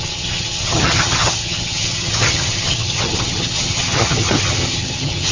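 Plastic bag of frozen corn cobs rustling and crinkling as it is handled, a few sharp crackles over a steady hiss.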